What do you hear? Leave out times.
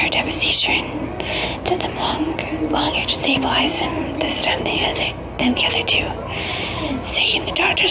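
A person whispering in short phrases with brief pauses between them.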